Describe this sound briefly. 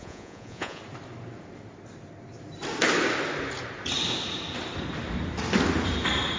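Squash rally.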